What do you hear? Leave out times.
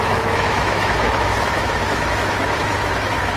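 Cat 953D track loader's diesel engine running hard while the machine works.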